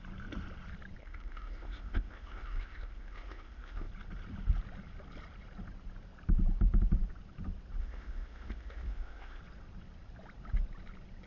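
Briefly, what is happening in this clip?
A kayak being paddled on open, choppy water: water splashing and lapping against the hull with the paddle strokes, with a few low thumps.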